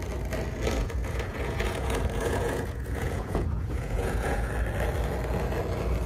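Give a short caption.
Razor knife scoring through a leather hide: a steady scraping drawn in long strokes with short pauses between them, the light repeated passes made along a line before the blade breaks through.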